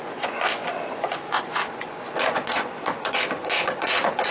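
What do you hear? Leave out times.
A 7/16-inch ratcheting wrench clicking as a bolt is run down. A few faint clicks come first.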